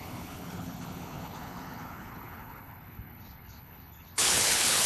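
Steady outdoor background rumble and hiss, then about four seconds in a sudden loud burst of white-noise static that stops abruptly into dead silence.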